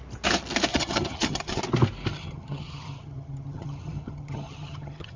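A crappie being dropped into a hard plastic cooler: a quick run of rattling knocks and slaps lasting about a second and a half, the loudest knock near the end of the run.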